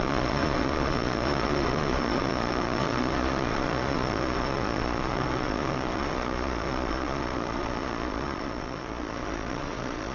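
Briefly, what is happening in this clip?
Cockpit noise of a Kawasaki T-4 jet in flight: a steady rush of air and turbofan engine noise with a thin, steady high whine.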